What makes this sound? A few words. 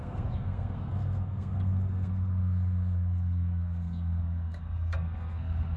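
engine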